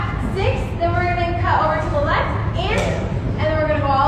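Speech: a person's voice talking, its words not made out.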